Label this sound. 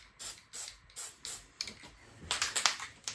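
spray can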